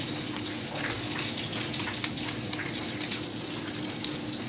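Steady soft crackling hiss of hot oil frying, with small crisp clicks as a fried, breadcrumb-coated onion ring is pulled apart by hand.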